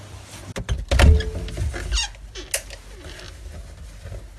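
A door pushed by hand: a heavy thump about a second in, then a single sharp click near the middle.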